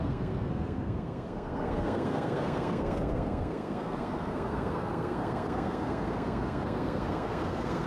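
Sea waves breaking and washing over a rocky shore, with wind on the microphone; the surf grows louder a little over one and a half seconds in.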